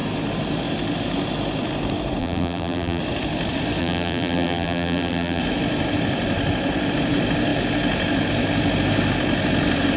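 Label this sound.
car engine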